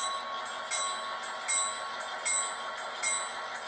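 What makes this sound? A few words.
model train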